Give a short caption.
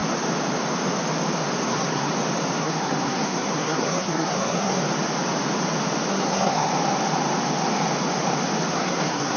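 Steady faint hiss of outdoor background noise.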